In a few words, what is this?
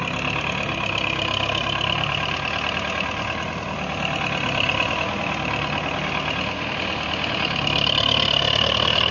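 tractor engine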